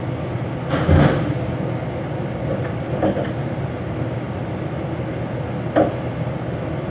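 One loud thud about a second in, then two softer knocks, one about three seconds in and one about six seconds in, over a steady low room hum.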